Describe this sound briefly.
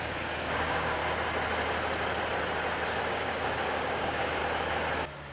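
Diesel engines of a heavy-haulage ballast tractor and its multi-axle girder-frame transporter running as the rig moves slowly along a road, with a deep steady hum under a loud, noisy engine sound.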